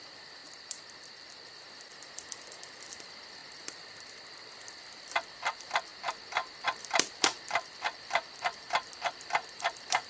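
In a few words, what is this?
clock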